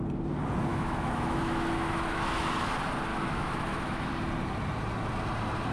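Car engine running steadily under road and wind noise, heard from inside the cabin. The road and wind noise swells about half a second in, and the engine's tone steps down to a lower pitch about four and a half seconds in.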